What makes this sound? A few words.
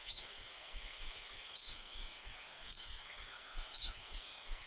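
bird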